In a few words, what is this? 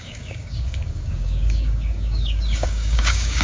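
bird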